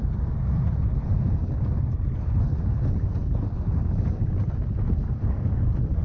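Strong wind of about 13 to 25 knots buffeting the microphone as a windsurfer sails, a loud, steady, gusty rumble with water rushing beneath it.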